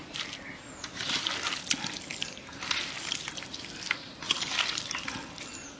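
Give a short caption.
Bare hands squishing and kneading raw chicken pieces with sliced onions, oil and spice paste in a steel plate: irregular wet squelching and crackling with a few sharp clicks.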